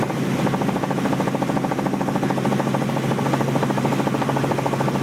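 Helicopter in flight heard from inside the cabin: a steady, loud drone from the engine and rotor with a rapid, even pulsing.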